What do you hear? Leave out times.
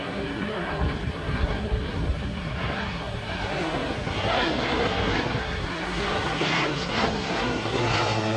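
ShinMaywa US-2 flying boat's four turboprop engines and propellers running at high power as it climbs away from the water and passes overhead.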